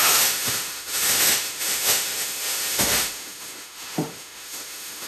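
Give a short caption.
A clear plastic bag crinkling and rustling as crushed cardboard boxes and packaging are picked up and stuffed into it.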